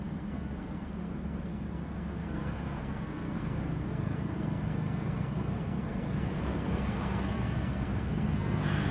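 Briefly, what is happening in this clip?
Citilink Airbus A320 twin-engine jet airliner taking off.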